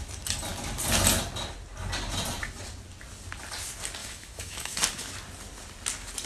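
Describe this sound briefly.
Puppies moving about, making soft, irregular scuffling and rustling noises.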